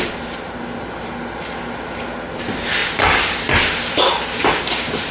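Sneaker footsteps and stomps on a hardwood floor. One thud comes at the start, then a run of about six thuds, roughly two a second, from about three seconds in.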